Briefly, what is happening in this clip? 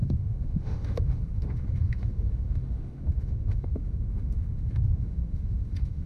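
Wind buffeting the microphone over water lapping at a kayak's hull, with a few short knocks scattered through.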